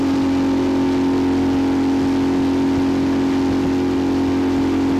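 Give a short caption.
Boat's outboard motor running steadily under way.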